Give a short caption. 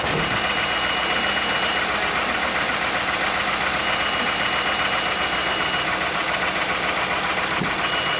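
An engine idling steadily.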